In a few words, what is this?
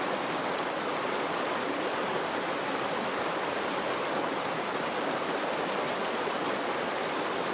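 stream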